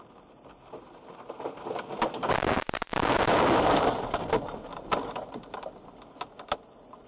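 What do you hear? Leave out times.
A tree crashes down onto the van, heard from inside the van.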